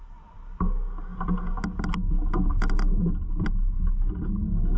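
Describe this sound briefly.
Bicycle riding on a city street.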